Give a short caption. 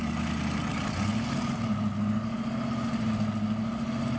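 Small dragster's engine idling steadily.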